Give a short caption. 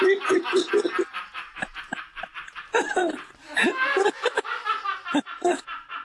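People laughing hard at a joke in several bouts, each a run of rhythmic ha-ha pulses, with short breaks between bouts.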